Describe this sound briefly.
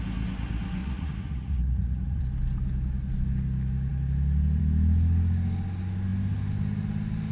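A 1975 Ford Granada XL's engine heard from inside the cabin while the car is driven.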